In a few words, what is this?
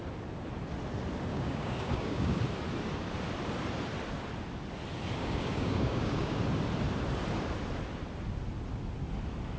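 ocean waves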